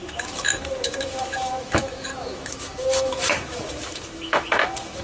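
Food prep knocks and clinks: a kitchen knife striking a cutting board as a pineapple is cut, and a metal spoon against a small bowl while seasoning is spooned, about five separate sharp strikes.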